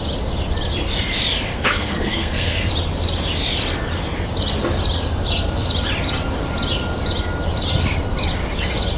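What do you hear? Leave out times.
Garden birds calling and singing together: a dense chorus of rapid, repeated short high chirps, over a low background rumble.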